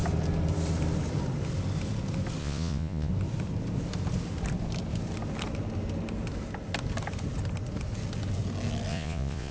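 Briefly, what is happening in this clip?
Car engine running at low speed with tyre rumble, heard from inside the car as it drives slowly.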